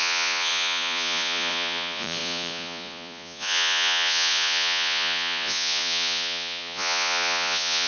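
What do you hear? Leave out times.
Basque pelota rally played with wooden paletas. Sharp cracks come from the ball being struck by the paddles and from it hitting the front wall, each echoing in the large indoor court.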